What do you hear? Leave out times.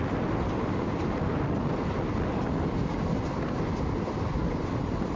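Indian Railways passenger train running at speed, heard from the moving coach: a steady, loud rush and rumble of wheels on the track, with faint clicks now and then.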